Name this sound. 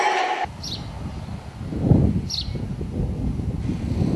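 wind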